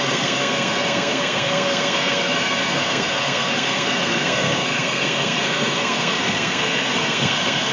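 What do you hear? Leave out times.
Steady jet turbine whine and rush of an Embraer 190 on the ramp, heard from inside a pushback tug's cab.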